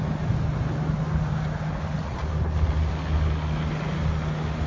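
Large motor yacht's engines running with a steady low hum as it manoeuvres, with water churning beside the hull.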